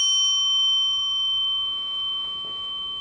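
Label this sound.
bell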